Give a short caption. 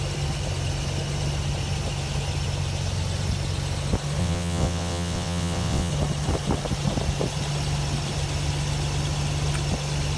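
1999 Nissan GU Patrol's 4.5-litre straight-six petrol engine idling steadily.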